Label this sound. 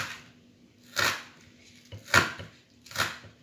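knife chopping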